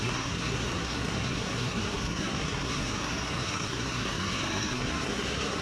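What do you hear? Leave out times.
Scooter engine idling steadily while a syringe of carbon-cleaning additive feeds into its intake hose.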